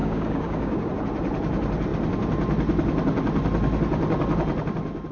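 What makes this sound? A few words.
helicopter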